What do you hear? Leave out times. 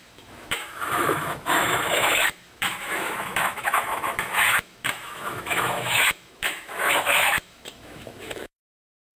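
A fingerboard being ridden across a desk top: its small wheels rolling and scraping on the surface, broken by many sharp clacks as the board strikes the desk.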